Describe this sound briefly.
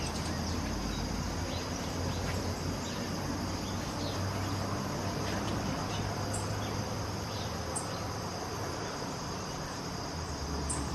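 Steady high-pitched insect chorus over a low background hum, with a few faint short ticks.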